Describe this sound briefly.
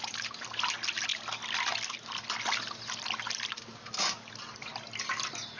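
Wet ground paste being scraped off a stone grinding slab by hand and gathered into a small plastic bowl: irregular wet squelching and scraping.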